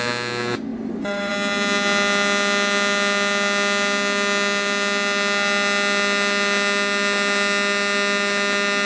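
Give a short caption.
AC TIG welding arc from an AHP AlphaTIG 200X on aluminum, buzzing steadily at a 120 Hz AC frequency.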